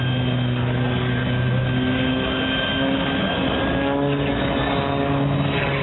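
Korean War-era jet fighter engines running at taxi power as a MiG-15 rolls past close by: a loud, steady hum with a thin high whine over it.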